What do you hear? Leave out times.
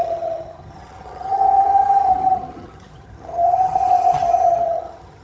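Overtone (throat) singing.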